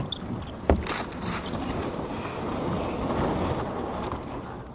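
A sharp knock about a second in, then steady rushing wind noise on the microphone that fades near the end.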